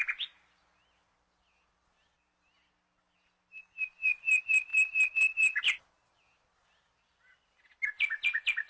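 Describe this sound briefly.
Bird calls.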